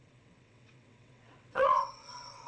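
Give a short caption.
A dog howling.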